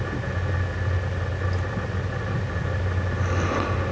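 A steady low hum with a few faint, even tones above it, unchanging throughout.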